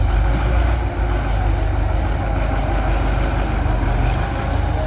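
Farm tractor's diesel engine running steadily with a low hum as the tractor reverses, dragging its rear blade through loose soil.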